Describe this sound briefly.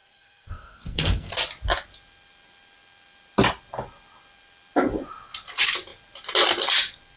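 Strips of tape pulled off a handheld tape dispenser and torn off, in several short ripping bursts with pauses between, along with light knocks as the dispenser is handled and set down.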